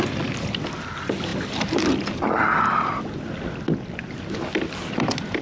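Handling noises on a fishing kayak: scattered knocks and clicks against the hull, with a brief rush of noise lasting under a second about two and a half seconds in.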